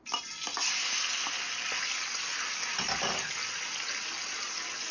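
Ginger-garlic paste sizzling loudly as it drops into hot oil in a metal pan, starting about a third of a second in, while a wooden spoon stirs it with a few knocks on the pan.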